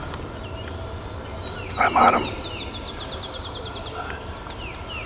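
A wild turkey calls once, short and loud, about two seconds in. A songbird runs a fast trill of high, falling notes, about six a second, then a few single notes.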